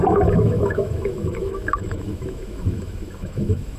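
Scuba diver's exhaled bubbles from the regulator, heard through the water, dying away over the first second, then a low underwater rumble with a few faint clicks and one sharper click about two seconds in.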